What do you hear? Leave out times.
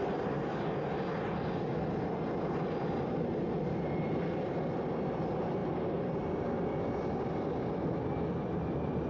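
Sikorsky Seahawk helicopter flying past low, its twin turboshaft engines whining over the steady rush of the rotor.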